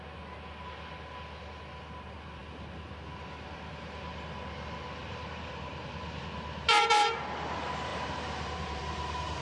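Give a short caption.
Freight train of NR and AN class diesel-electric locomotives running, their rumble growing steadily louder as they approach and pass.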